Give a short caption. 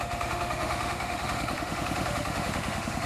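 A power tiller's single-cylinder diesel engine running under load as it works a wet, muddy field, with a fast, steady knocking chug.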